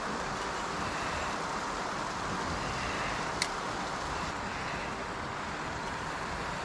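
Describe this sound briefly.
Steady rush of water pouring over a small river weir.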